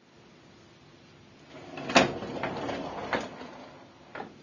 Sound effects > Objects / House appliances
Opening a drawer
close, door, drawer, furniture, office, open, opening, slide, wardrobe, wooden